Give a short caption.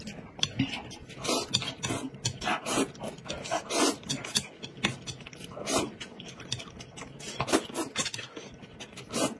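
Close-miked eating: noodles slurped up and chewed, with chopsticks clicking against a plate, as a string of short, sharp sounds at uneven intervals.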